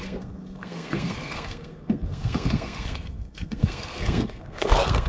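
Wind and water around a drifting boat, with light mechanical clicking from a baitcasting reel as a jig is worked for striped bass. A steady low hum stops about two seconds in.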